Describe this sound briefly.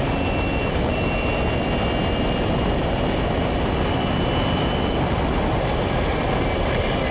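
Onboard sound of a 1976 Beagle Mk4 clubmans racing car's engine at racing speed.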